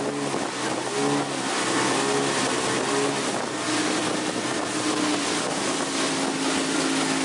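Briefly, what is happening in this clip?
Yamaha V6 150 outboard motor running at speed while towing, its steady drone mixed with the loud rush of the wake and spray and wind buffeting the microphone.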